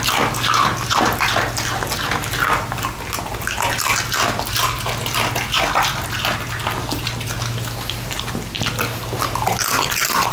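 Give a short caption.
A dog crunching and chewing crunchy twisted pasta snacks, in an irregular run of crisp crunches and bites.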